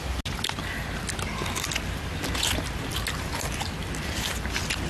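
Biting and chewing raw green guava: irregular crisp crunches, the loudest just under a second in.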